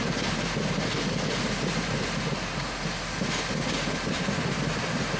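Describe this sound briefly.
Class 175 diesel multiple unit running through the station, its Cummins underfloor diesel engines working and its wheels clicking over the rail joints and points.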